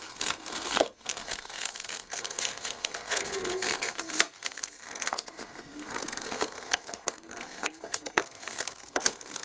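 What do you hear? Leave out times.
Plastic blister packaging crinkling, crackling and tearing as it is ripped open by hand, a dense run of sharp snaps and rustles.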